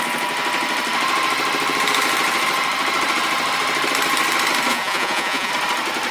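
Juki TL-98Q straight-stitch sewing machine running steadily, a continuous rapid needle-and-motor rattle as fabric is free-motion stitched.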